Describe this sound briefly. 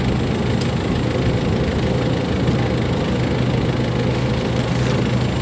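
Steady low engine drone of a container ship under way, an even hum with no change in pitch.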